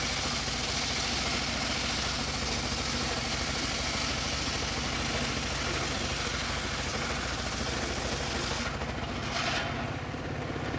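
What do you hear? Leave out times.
Engine-driven portable circular sawmill ripping a weru (Albizia procera) log into boards: the engine runs steadily under load while the blade cuts through the wood.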